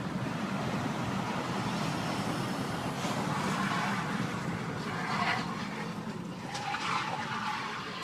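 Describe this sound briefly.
Steady road and engine noise inside a moving car's cabin, a low even rumble.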